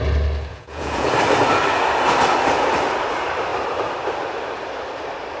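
A diesel locomotive engine hums steadily and cuts off abruptly about a second in. Then comes the rushing noise of a train rolling on rails, which slowly fades.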